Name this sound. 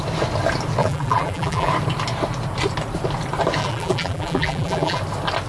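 dog licking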